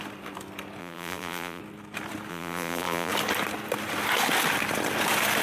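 Dry leaf litter and grass rustling and crackling under gloved hands digging in the forest floor, with small clicks and snaps. It starts about one and a half seconds in and grows louder. Before it, a faint steady hum.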